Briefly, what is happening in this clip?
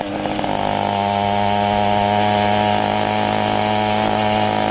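80cc 2.5 horsepower two-stroke motorized-bicycle engine running on the move.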